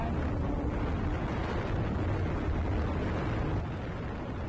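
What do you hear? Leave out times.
KTM RC125's single-cylinder four-stroke engine accelerating hard, its pitch rising again and again as it pulls up through the gears, under heavy wind rush on the microphone.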